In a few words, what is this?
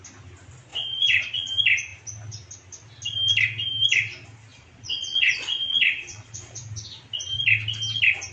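prenjak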